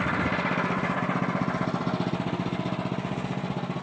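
Range Road RR5022 portable band sawmill running, its gas engine giving a fast, steady throb while the band blade saws through a spruce log.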